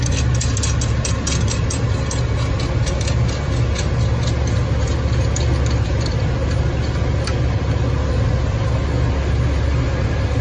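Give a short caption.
Steady low mechanical hum, with scattered small metallic clicks and clinks as the parking-pawl bracket and its bolts are handled and set by hand in a TH350 transmission case.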